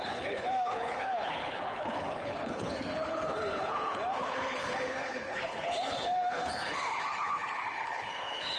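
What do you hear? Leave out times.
Basketball game heard in a large, echoing gym: a ball bouncing on the hardwood, indistinct calls from players and spectators, and a few brief high sneaker squeaks on the court.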